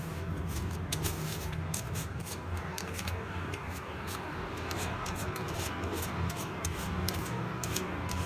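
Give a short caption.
A vegetable peeler scraping the skin off a raw sweet potato in many quick, uneven strokes, over a steady low hum.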